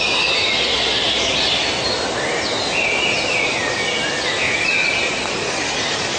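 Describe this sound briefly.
Nature ambience recording.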